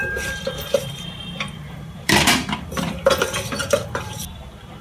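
Wooden spatula knocking against and scraping around the metal inner pot of an electric cooker while stirring whole spices in oil. A sharp knock with a brief ring at the start, then a run of clattering scrapes from about two to four and a half seconds in.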